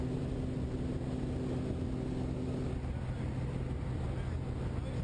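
A light aircraft's engine and propeller droning steadily, heard inside the cabin during the climb to jump altitude. A higher tone in the drone fades out about halfway through.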